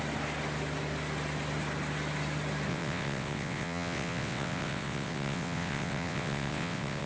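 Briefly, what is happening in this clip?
Tinplate can-making machinery, a printed-sheet feeder and can body welding line, running with a steady mechanical hum and whir.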